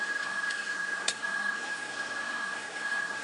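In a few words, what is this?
table saw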